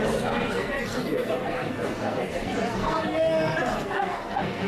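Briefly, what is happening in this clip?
Many people talking at once, an even hubbub of overlapping conversation with no single voice standing out, echoing in a large hall.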